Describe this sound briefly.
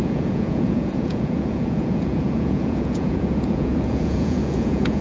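Steady low roar of jet engines and airflow heard inside an airliner's cabin in flight.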